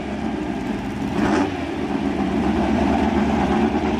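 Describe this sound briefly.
VW drag-race car engines: an engine revved hard several times, its pitch rising and falling.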